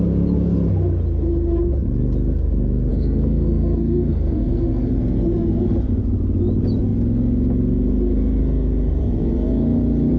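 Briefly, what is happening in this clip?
Polaris RZR Turbo side-by-side engine heard from inside the open cab, driven slowly over rough trail.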